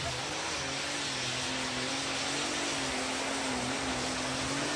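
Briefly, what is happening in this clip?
Super stock pulling tractor's turbocharged diesel engine running flat out under load as it drags the weight-transfer sled.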